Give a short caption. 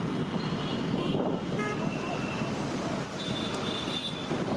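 Steady wind and road rumble from riding a two-wheeler through town traffic, with short high-pitched toots from traffic several times.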